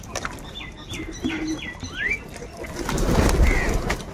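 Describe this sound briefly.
House crows feeding in a flock.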